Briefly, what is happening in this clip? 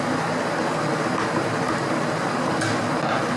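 Screwdriver working a screw in an air rifle's stock: scattered small metal clicks and taps.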